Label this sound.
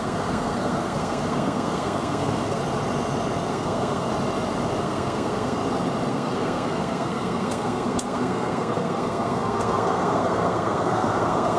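diesel train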